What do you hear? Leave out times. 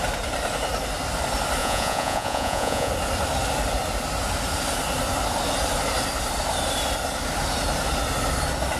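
Amtrak Auto Train autorack cars rolling past at speed: a steady, loud rush and rumble of steel wheels on rail.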